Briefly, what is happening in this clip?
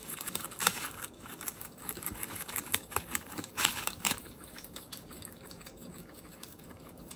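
A guinea pig tearing and chewing fresh leaves: irregular crunching bites mixed with the rustle and crinkle of the broad leaves as it pulls at them.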